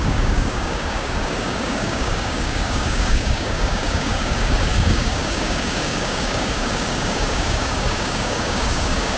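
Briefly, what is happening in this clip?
Steady rushing of a waterfall, an even wash of noise, with low gusts of wind buffeting the microphone.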